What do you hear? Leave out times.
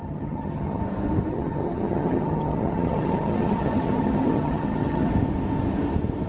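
SMRT East West Line metro train pulling out of a station: wheels rumbling on the track.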